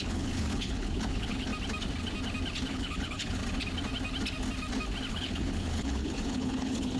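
A high-speed VzBoT 3D printer running a print: the stepper motors drive the toolhead in rapid moves with a steady mechanical hum, short pitched chirps as the moves change and frequent light clicks.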